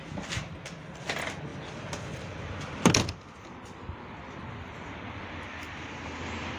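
The lever handle of a uPVC door clicking and the door opening, then the door shutting with a loud thud about two and a half seconds in. After that, a steady outdoor background hiss.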